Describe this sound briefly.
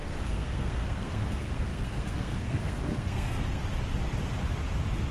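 Steady rushing noise of a swollen, flooding river with a deep rumble, mixed with wind buffeting the microphone.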